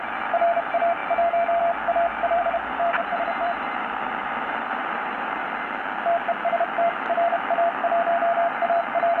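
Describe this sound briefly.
Morse code (CW) received on a Tecsun PL-600 shortwave radio tuned to 3548 kHz in SSB mode: a mid-pitched tone keyed on and off in dots and dashes over steady shortwave hiss.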